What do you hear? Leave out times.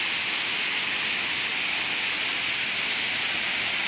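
Shakeh waterfall.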